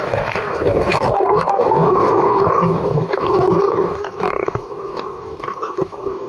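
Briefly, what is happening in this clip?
Muffled underwater sound picked up by a camera under water: a swelling and fading wash of water noise and gurgling, with many small clicks and crackles throughout.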